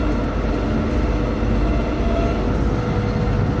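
Bizon BS combine harvester's diesel engine and drive running steadily under way, heard from inside the cab as a loud, even low noise with a few steady tones held through it.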